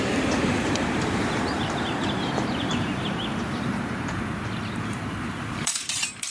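Steady rushing wind noise on the microphone. About five and a half seconds in it drops away, and a quick run of sharp metallic clacks follows, some with a short ring: steel longsword blades striking each other during the exchange.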